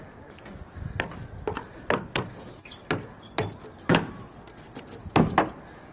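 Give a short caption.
Footsteps on wooden outdoor stairs.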